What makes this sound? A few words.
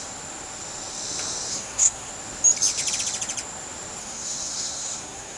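insects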